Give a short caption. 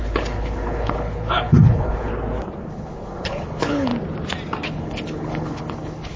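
Tennis rally: a ball struck back and forth by rackets.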